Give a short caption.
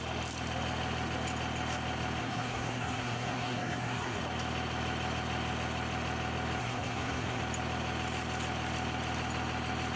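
A large vehicle's engine idling steadily.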